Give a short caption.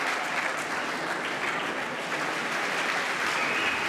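Sustained audience applause filling a large amphitheatre, steady throughout.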